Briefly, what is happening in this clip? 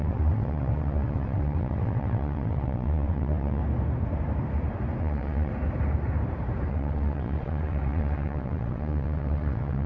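Wind buffeting the microphone: a steady, fluctuating low rumble with an even hiss above it and no clear pitch.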